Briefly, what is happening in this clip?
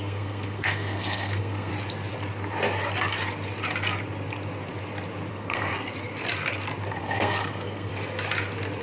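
Steel spoon clinking and scraping against a kadhai while thickening tamarind chutney is stirred on the boil, in scattered knocks and scrapes.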